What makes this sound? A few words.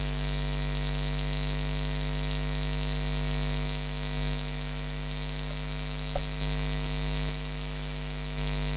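mains hum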